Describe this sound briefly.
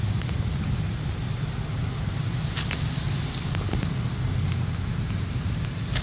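Forest ambience: a steady high insect drone over a low rumble of wind on the microphone, with scattered small clicks and rustles from monkeys moving on leaf litter and rock.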